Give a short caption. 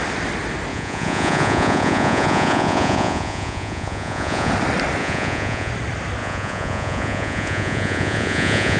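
Small waves on a calm sea breaking and washing up a sandy beach.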